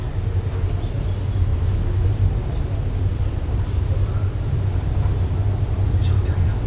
Rue de la Boulangerie, Saint-Denis, France - Médiatheque Centre Ville - 1st Floor Societe et Civilisation
A quiet library space for the 'Societe et Civilisation' section (recorded using the internal microphones of a Tascam DR-40)
25 May